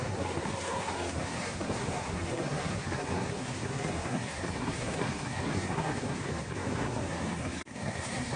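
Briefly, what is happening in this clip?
Indian Railways passenger coaches running at speed, a steady loud rumble of wheels on rail mixed with wind buffeting the microphone held outside the coach.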